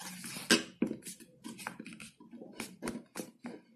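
A square sheet of paper being folded and creased by hand: a faint string of short crinkles and taps as the folds are pressed flat.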